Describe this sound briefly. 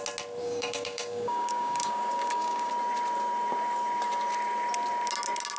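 Socket wrench ratchet clicking in quick runs as the handle is swung back and forth on a seized bolt that is not turning. There is a long run of clicks.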